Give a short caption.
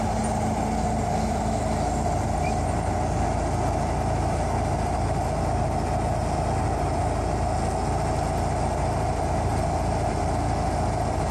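Bandit whole tree chipper's engine running steadily.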